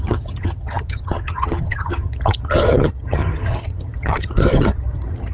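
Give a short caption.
Close-miked eating of juicy watermelon flesh off a metal spoon.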